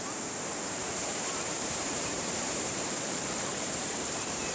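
Shallow surf washing over a sandy beach: a steady rush of water noise, growing a little louder about a second in.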